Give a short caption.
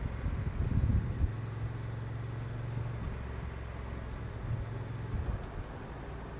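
Honda NT1100's parallel-twin engine running on the move under a steady rush of noise.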